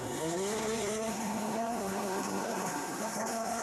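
DJI Mavic Air 2 drone's motors and propellers spinning up from rest: a pitched hum that rises over about the first second as it lifts off, then holds a steady pitch as it climbs away.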